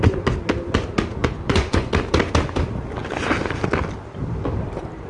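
Rapid run of sharp clicks, about four a second for some three seconds, as the bubbles of a silicone pop-it fidget toy are pressed one after another. Then a short rustle of handling and a single last click.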